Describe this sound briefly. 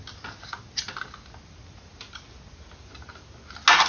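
Light clicks and clatters of a metal chop saw's handle and switch housing being handled and fitted back together.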